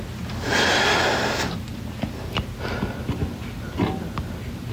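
A man's single breathy exhale about a second in, with a few faint taps against quiet room tone.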